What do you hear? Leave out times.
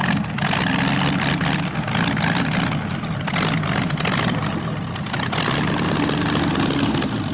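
Inline 16-cylinder engine of the Streamliner C-16, built from two Buick straight-eight engines joined end to end, running stationary at idle through its side exhaust stubs. The revs rise and fall a little.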